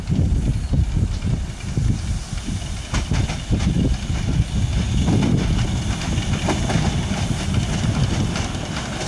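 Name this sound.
steam train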